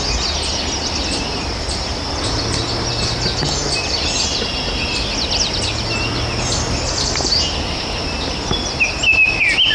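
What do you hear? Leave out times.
Forest birdsong ambience from a stock sound library.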